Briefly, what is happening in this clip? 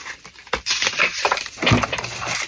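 Paper index cards being handled and slid into a divided card container: irregular rustles, scrapes and light taps of card stock.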